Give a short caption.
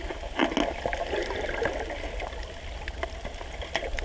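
Underwater sound picked up through a GoPro housing: a muffled wash of water with sharp metallic clicks and knocks as a knife and hands work on a wire-mesh fish cage.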